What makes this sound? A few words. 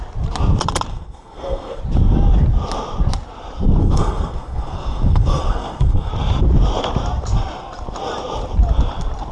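airsoft gun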